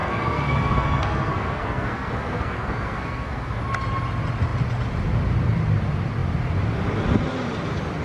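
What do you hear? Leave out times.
Road traffic noise.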